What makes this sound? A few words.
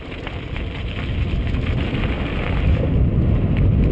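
wind noise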